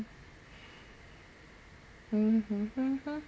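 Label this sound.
humming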